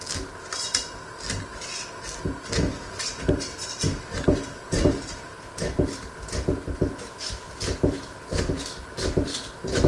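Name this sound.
knife scraping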